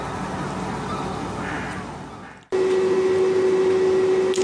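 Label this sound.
machine hum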